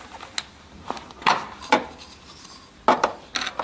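Handling noise from the intake filter housing of a BAUER Junior II compressor as the cap comes off and the filter cartridge is pulled out: several sharp clicks and knocks with some rubbing, the loudest about one and a half seconds in and another few near the end.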